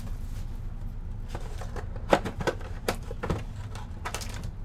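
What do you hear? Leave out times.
A cardboard trading-card box being torn open by hand and the foil-wrapped pack inside handled. Irregular tearing and crinkling is broken by a few sharp snaps.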